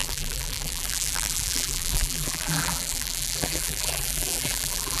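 Liver and onions frying in a skillet over a campfire: a steady sizzle with many small pops.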